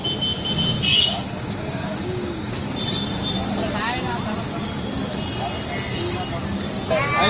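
Roadside traffic and crowd voices in the background, with a steady high toot about a second and a half long near the start and shorter ones later.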